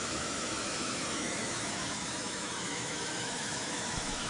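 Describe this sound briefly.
Acetylene torch flame burning with a steady rushing hiss while brazing a copper refrigerant line joint. Its tone sweeps slowly up and down a few times as the flame is moved around the joint.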